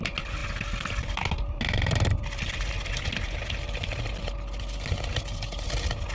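An electric mixer's whisk beater worked by hand in a mixing bowl, stirring a thick peanut butter sauce: steady scraping and light clicking of the wires against the bowl, with a louder clatter about one and a half seconds in.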